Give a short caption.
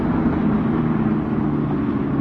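Car engine running steadily, a low hum with a rushing noise over it.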